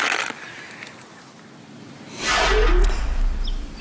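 A brief clatter of tools being handled in a tool bag, then a louder whoosh that falls in pitch over a low rumble for about a second and a half near the end.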